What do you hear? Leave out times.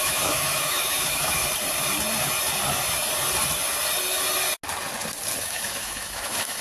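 Electric hand mixer running at speed, its beaters whisking chunks of butter and egg in a stainless steel bowl.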